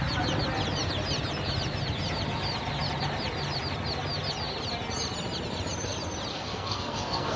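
Chorus of many baby chicks crowded in a basket, peeping: a dense, continuous stream of short, high, falling peeps overlapping one another.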